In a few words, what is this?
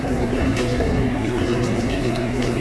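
room tone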